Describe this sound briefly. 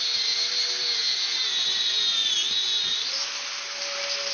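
Angle grinder grinding rust off a steel axe head. The motor's steady high whine wavers in pitch as the disc is worked against the metal.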